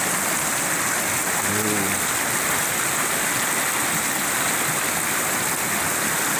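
Shallow rocky river rushing over boulders in small rapids: a steady, even rush of water.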